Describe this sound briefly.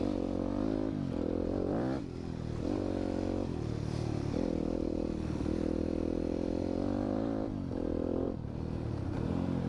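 Enduro motorcycle engine under load, its revs rising and falling over and over as the bike is ridden off-road, with a few sharp knocks.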